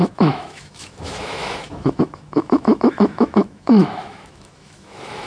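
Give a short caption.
Wordless human vocal sounds: quick runs of four or five short voiced bursts, each falling in pitch, with audible breaths between the runs, as a person laughs or groans during hands-on manipulation of the arm.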